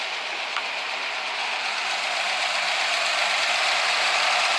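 1988 Mustang GT's 5.0 L (302) small-block Ford V8 idling smoothly, a steady mechanical whir with a ticking edge that grows gradually louder. A single short click comes about a second in.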